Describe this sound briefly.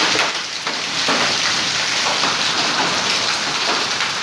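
A hailstorm, hailstones and rain beating down on paving stones in a dense, steady clatter of many small hits.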